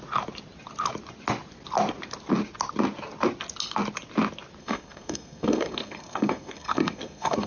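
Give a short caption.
Chalk filled with yellow paste being bitten and chewed.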